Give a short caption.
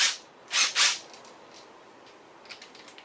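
Cordless impact driver hammering in short bursts, loosening the bolts of a Honda K24A engine's timing chain tensioner.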